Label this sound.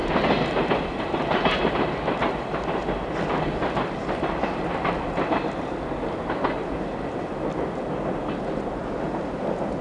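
freight train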